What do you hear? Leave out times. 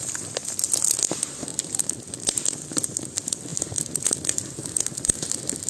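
Small campfire of dry grass and thin twigs crackling as it catches, with many sharp, irregular pops and snaps.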